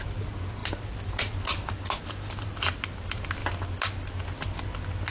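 Plastic rear frame of a Samsung Galaxy S4 mini being pressed onto the phone, its clips snapping into place in a run of sharp, irregular clicks, about ten over several seconds.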